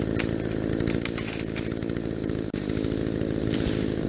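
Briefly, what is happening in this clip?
Chainsaw engine running steadily throughout.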